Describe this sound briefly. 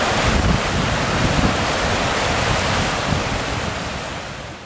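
The Rockfish River, bank-full with snowmelt, rushing through rocky rapids.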